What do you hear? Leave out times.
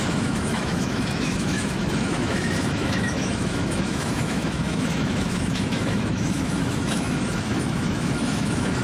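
Freight train rolling past: a steady rumble with the clatter of steel wheels over the rail joints, and a faint high wheel squeal.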